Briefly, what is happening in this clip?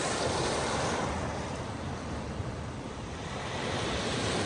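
Black Sea surf breaking and washing over a pebble beach, the sound swelling and fading with each wave.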